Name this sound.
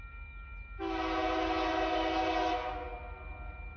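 train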